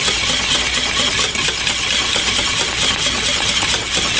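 Wire whisk beating thickening peanut porridge in a stainless steel saucepan: quick, rapid strokes of the whisk scraping and clicking against the pan with a steady swishing hiss.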